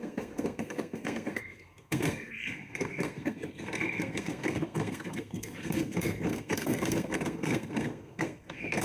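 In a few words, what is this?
TV bracket bolts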